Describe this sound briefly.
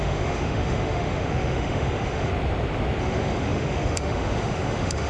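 Steady roar of river water released through a dam's open floodgates, churning below the spillway.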